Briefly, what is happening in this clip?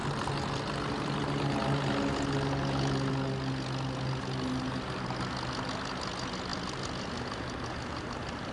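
Heavy engines running steadily nearby.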